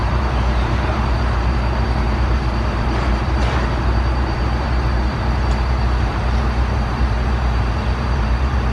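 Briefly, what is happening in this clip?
Heavy diesel engine idling steadily, a low even hum with no change in speed.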